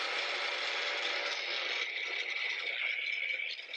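Small personal blender's motor running steadily with a constant high whine, blending a liquid mix of coconut oil and ginger–aloe vera juice; the sound thins a little about halfway through.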